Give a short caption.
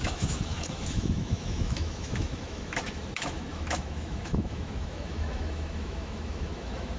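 Steady low machinery hum with scattered clicks and knocks of hand work on a metal machine, and a voice now and then.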